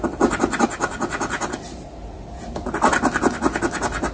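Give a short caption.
Coating being scraped off a scratch-off lottery ticket.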